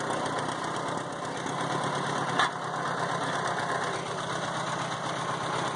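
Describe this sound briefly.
Engine running steadily at an even speed.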